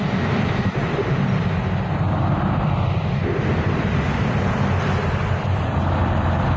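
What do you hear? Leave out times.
Diesel city buses and street traffic driving past: a steady engine drone over road noise.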